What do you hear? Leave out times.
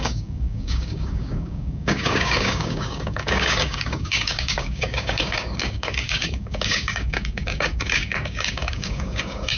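Paper and cardboard rustling and scraping as the tablet box's inserts are handled and a paper leaflet is leafed through, with short pauses.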